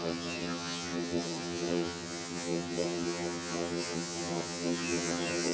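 Shallow water sloshing and splashing irregularly.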